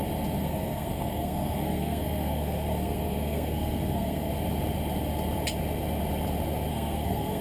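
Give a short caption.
Aeroprakt A22LS microlight's Rotax 912 flat-four engine and propeller running steadily at low taxi power, heard from inside the cabin.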